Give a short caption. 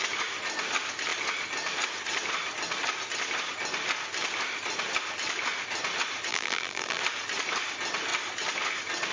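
Power loom running: a steady, fast, continuous mechanical clatter with metallic clinks.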